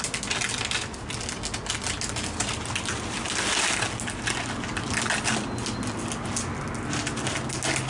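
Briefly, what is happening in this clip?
Packaging of a perfume box being handled and opened by hand.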